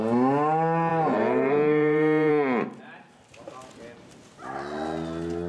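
Young cattle mooing loudly: a long moo of about three seconds that rises and falls in pitch, dipping once midway, then another moo starting about four seconds in.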